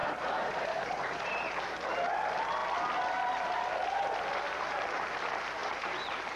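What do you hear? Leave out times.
Studio audience applauding, with some voices mixed in.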